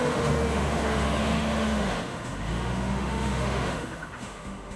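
Mitsubishi Pajero Sport's engine revving hard under load as the SUV climbs out of a muddy rut, its pitch sagging slightly. The engine eases off about two seconds in, pulls again, and drops back about four seconds in.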